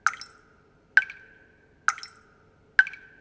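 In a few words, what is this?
dripping tap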